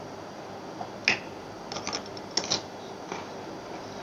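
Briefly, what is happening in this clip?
Metal fork and spoon clinking and tapping against a plate while eating.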